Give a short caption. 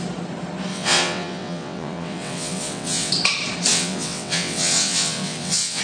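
Parts of a steel supermarket shelving rack clattering and clinking as they are handled and fitted.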